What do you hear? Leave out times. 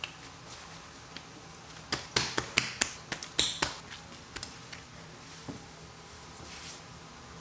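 Gloved hands punching down and folding a large mass of yeast donut dough on a wooden table.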